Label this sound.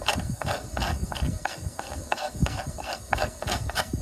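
wood scraper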